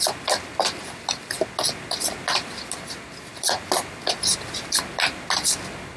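Tarot cards being shuffled by hand: a faint, irregular string of soft card snaps and slaps, about three a second.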